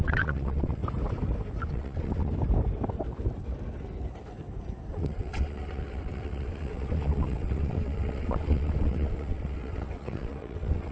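Wind rumbling over a handheld phone's microphone as an electric unicycle is ridden fast over a bumpy dirt track, with scattered knocks from the bumps.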